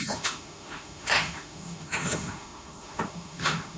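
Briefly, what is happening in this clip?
Kitchen knife chopping an onion on a plastic cutting board: irregular sharp taps of the blade striking the board, in small clusters.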